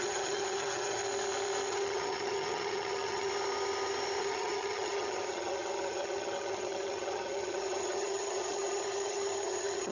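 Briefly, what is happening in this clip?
KitchenAid stand mixer running with a steady motor hum, its flat beater working a thick cooked dough of flour, butter and water in a glass bowl.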